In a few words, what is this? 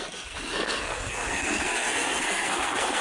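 lake waves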